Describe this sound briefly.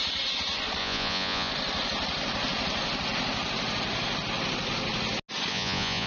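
Single-cylinder horizontal diesel engine running steadily, belt-driving a homemade circular table saw.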